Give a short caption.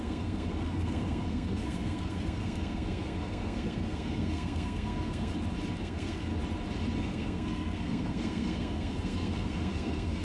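Steady running noise of a passenger train at speed, heard from the driver's cab: a low rumble of wheels on rail with a faint steady whine held above it.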